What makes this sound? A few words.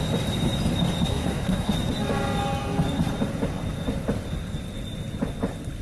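train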